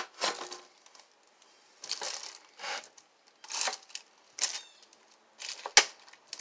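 Plastic slow-cooker liner crinkling and scraping as gravy mixture is spread over chicken thighs, in short irregular bursts, with one sharp knock near the end.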